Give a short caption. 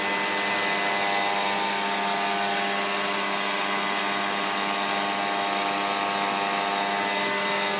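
Syngas burner flame jetting steadily from a pipe nozzle, a continuous rushing noise, with a steady machine hum of even pitch running underneath, as from a motor or blower.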